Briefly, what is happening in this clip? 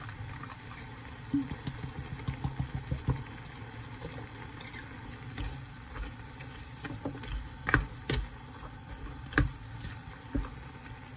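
A spatula stirring and scraping sauced pork and vegetables in a frying pan, with a light sizzle and clicks of the utensil against the pan.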